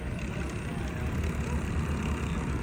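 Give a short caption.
M29 Weasel tracked carrier driving fast on a dirt track, its Studebaker Champion six-cylinder engine running steadily under load with the rumble of the tracks.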